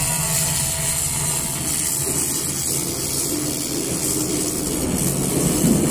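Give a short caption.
Handheld laser rust-cleaning head ablating rust from a steel tube.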